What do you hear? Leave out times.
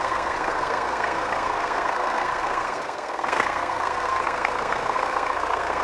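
A tractor engine idling steadily.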